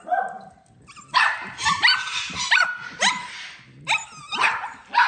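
A small animal barking in a rapid string of short, high-pitched yips, a dozen or so, several sliding down in pitch.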